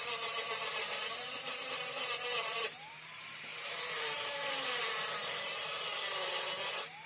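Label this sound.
power tool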